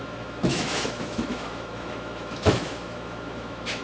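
Workshop handling sounds from someone moving about and fetching a tool: a rustle about half a second in, then a single sharp knock about two and a half seconds in, over a steady low hum.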